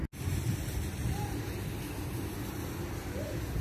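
Steady rushing outdoor noise, with brief dead silences at the edits just after the start and at the end.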